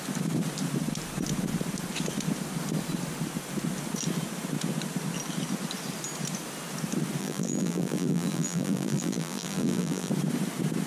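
Wind buffeting the microphone in an uneven low rumble, with scattered light metallic clinks of climbing gear such as carabiners and cams.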